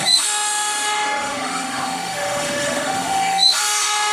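Diesel locomotive's horn sounding two blasts as the train approaches: one about a second long near the start, and a second one starting near the end and still sounding.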